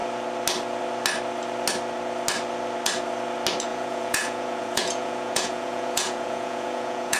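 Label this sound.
hammer on anvil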